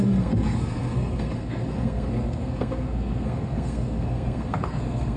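Steady low background hum at a buffet counter. A short hummed voice and a soft knock come in the first second, with faint light clicks later on.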